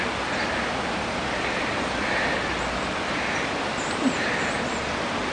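Outdoor ambience: a steady background hiss with a few faint, high bird chirps, clustered about three and a half to four and a half seconds in. A single short tap sounds about four seconds in.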